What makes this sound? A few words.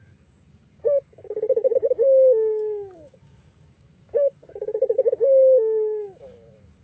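dove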